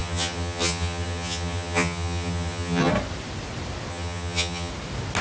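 Plastic K'nex rods snapping into their connectors. There are several faint sharp clicks, the loudest about half a second in, with soft rustling of the plastic pieces being handled in between.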